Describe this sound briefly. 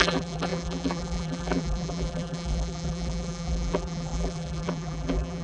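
Scattered short metallic clicks and clinks of a hand screwdriver and lock hardware being worked on a door's edge plate, a few a little louder than the rest, over a steady low hum.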